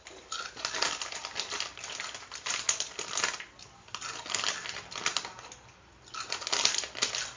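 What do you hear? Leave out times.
An Oishi plastic snack packet crinkling while crunchy snacks are chewed, in bursts of crackling with short pauses between them.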